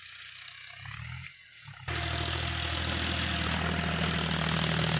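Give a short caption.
Green John Deere tractor's diesel engine running while ploughing the field, coming closer.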